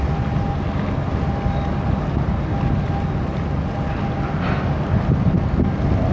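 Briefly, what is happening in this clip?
A boat's engine running with a steady low rumble while under way, wind buffeting the microphone.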